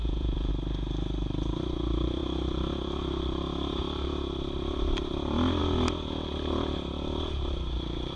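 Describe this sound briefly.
Husqvarna enduro dirt bike's engine running at low, varying revs on a muddy trail climb, heard on board. Scattered knocks and clatter come from the bike jolting over ruts.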